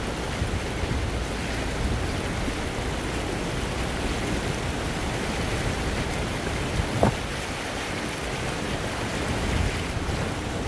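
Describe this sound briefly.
Steady rushing noise of moving water with wind on the microphone.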